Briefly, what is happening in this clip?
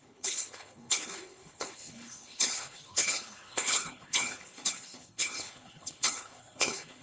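A steel ladle scraping and clanking against a black wok, stirring dried red chillies as they fry in oil, with a faint sizzle underneath.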